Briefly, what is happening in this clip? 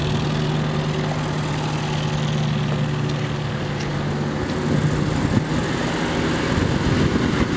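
Studebaker Flight Hawk engine running at low speed as the car is driven across gravel, with tyres crunching on the stones.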